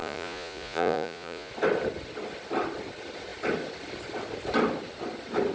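Six sharp knocks, about a second apart, from work on the truck's bodywork.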